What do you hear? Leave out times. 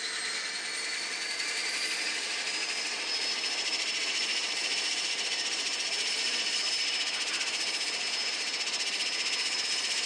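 Cessna Caravan single-engine turboprop running on the ground.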